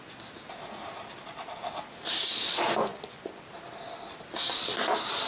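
Ballpoint pen scratching on paper in two short spells of drawing, about two seconds in and again about four and a half seconds in.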